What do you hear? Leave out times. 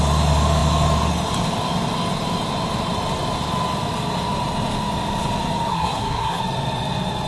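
Cummins M11E diesel engine of a 1996 Nova RTS transit bus pulling away under load through its Allison automatic transmission, with a whine that climbs with speed.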